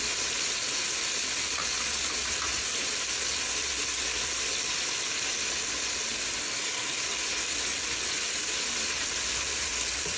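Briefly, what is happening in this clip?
Chopped onion, tomato and peppers sizzling steadily in hot oil in a stainless steel stockpot, with a wooden spoon stirring the vegetables and a few light clicks.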